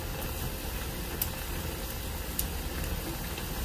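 Chicken and vegetable stir-fry sizzling steadily in a wok over a charcoal fire, with a couple of faint clicks about one and a half and two and a half seconds in.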